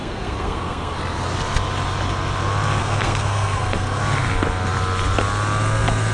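A motor vehicle's engine running, a steady low hum with a higher wavering whine that comes in about half a second in and slowly grows louder, with light footsteps clicking throughout.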